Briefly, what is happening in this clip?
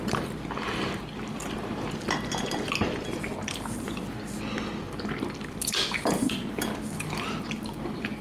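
Close-miked eating: people chewing stewed chicken and rice, with forks and spoons clicking against glass bowls.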